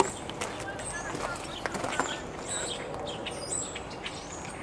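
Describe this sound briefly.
Footsteps on gravel track ballast.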